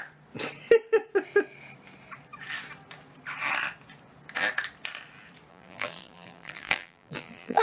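Slime pressed into a plastic cup with the fingers, trapped air escaping in short squelching, fart-like noises: a quick run about half a second in, more here and there, and a longer run near the end.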